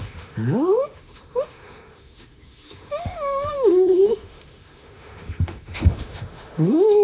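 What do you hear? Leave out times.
Small dog whining and grumbling in a run of pitched calls that swoop up and down.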